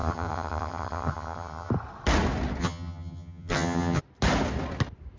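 Steady rushing spray of water on the outdoor TV enclosure fading away, then a basketball repeatedly smacking against the enclosure's protective front panel in an impact test, about six sharp bangs over a few seconds.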